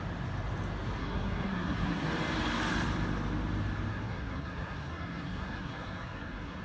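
City bus driving past: engine rumble and tyre noise swell to a peak about two and a half seconds in, then fade as it pulls away.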